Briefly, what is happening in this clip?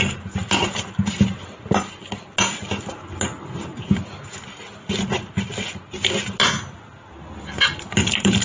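A metal fork mashing banana in a stainless steel bowl, its tines clicking and scraping against the metal in fast runs of strokes.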